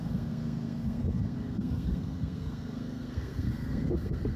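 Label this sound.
engine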